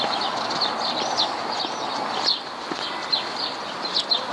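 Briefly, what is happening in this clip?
Footsteps clacking on cobblestone paving.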